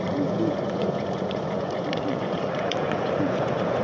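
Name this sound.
wind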